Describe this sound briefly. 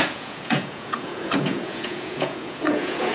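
Scattered light clicks and knocks at irregular intervals.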